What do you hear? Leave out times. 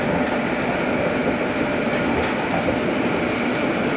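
London Underground S8 Stock train heard from inside the carriage while running, mostly through a tunnel: a steady rumble with a faint steady hum of tones, broken by a few sharp clacks from the wheels on the track.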